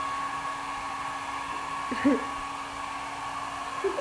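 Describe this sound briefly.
Handheld hair dryer running steadily, with a constant whine, as it blows a wet dog's coat dry.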